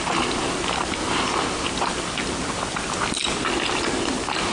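A person chewing a mouthful of fried chicken taco with the mouth closed: faint, scattered wet mouth clicks and smacks, with one sharper click about three and a half seconds in.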